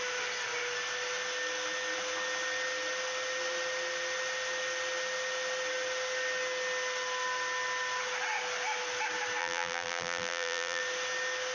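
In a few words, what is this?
rotary tool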